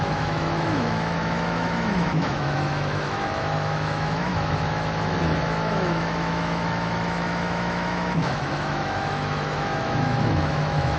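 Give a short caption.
Bugatti 8.0-litre quad-turbo W16 engine running flat out at high speed.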